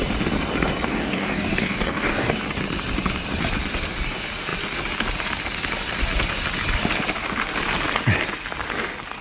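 A mountain bike being ridden on a dirt trail: steady wind noise on the camera microphone with tyre rumble and small rattles and clicks from the bike. It fades out near the end.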